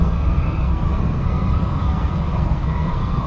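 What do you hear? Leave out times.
NS ICM (Koploper) electric intercity train running along the track, heard from the driver's cab: a steady low rumble of wheels and running gear that slowly eases in level.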